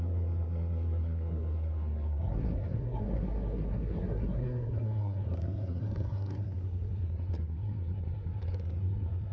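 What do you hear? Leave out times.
Polaris RZR Pro XP side-by-side's engine running under way off-road, revving up and easing off again and again.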